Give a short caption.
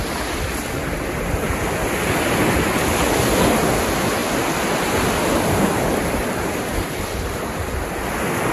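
Small, calm ocean waves breaking and washing up a sandy beach: a continuous wash of surf that swells and ebbs with each wave.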